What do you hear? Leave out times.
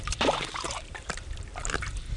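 Hot scalding water splashing and sloshing in a metal pot as wet feathers are pulled by hand from a scalded chicken, in irregular short splashes over a steady low rumble.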